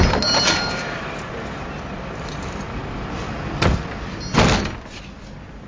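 Keys jingling at a wooden, glass-panelled door, with metallic ringing, just after the start. Then a sharp click about three and a half seconds in and a heavier knock of the door or its latch a moment later.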